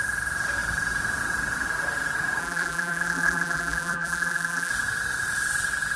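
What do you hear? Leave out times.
Airbrush spraying paint with a hiss of compressed air, over a steady high-pitched whine.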